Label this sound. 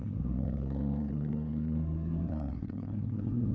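motorcycle engine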